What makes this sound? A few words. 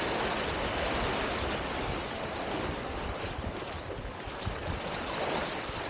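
surf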